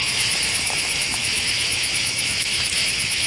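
Night chorus of crickets and other insects: a steady high trill with a fast, regular ticking above it.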